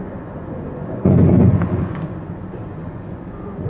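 A single dull thump a little over a second in, dying away within about half a second, against quiet room tone with a faint low hum.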